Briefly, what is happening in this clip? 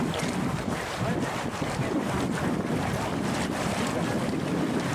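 Wind blowing across the camera's microphone, rumbling in gusts, over a steady rushing noise of wind and waves on open water.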